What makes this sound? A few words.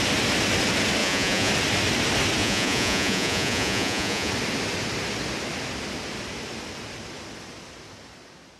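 waterfall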